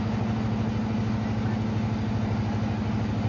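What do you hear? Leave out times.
A passenger boat's engine running steadily with a low, even hum, heard from on board.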